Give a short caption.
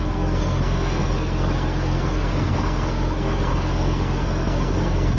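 A sailboat's auxiliary engine running steadily as the boat motors along.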